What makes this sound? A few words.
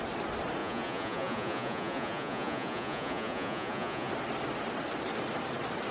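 noise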